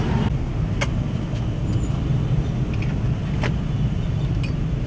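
Steady low background rumble with a handful of short sharp clicks and taps spread through it, from pliers and nails working cowhide onto the wooden body of a bedug drum.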